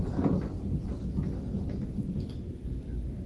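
Drill press table being cranked up its column by hand: a faint, uneven low rattle with a few light clicks from the table's lift mechanism.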